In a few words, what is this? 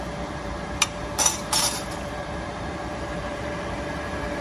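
machine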